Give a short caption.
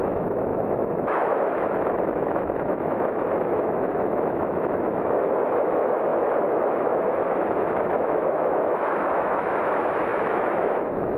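Steady rush of wind over an action camera's microphone on a hang glider in flight, the airflow noise shifting abruptly in tone a couple of times.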